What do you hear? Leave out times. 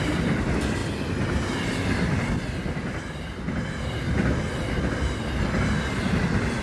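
Container freight train passing close by at a steady speed: a continuous rumble and clatter of the wagons' wheels on the rails.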